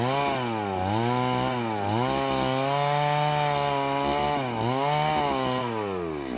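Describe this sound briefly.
Two-stroke chainsaw cutting wood at high revs, its engine note dipping briefly and picking up again several times.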